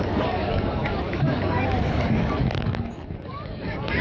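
Many voices talking and calling at once across an outdoor field, with a couple of sharp clicks a little before three seconds in.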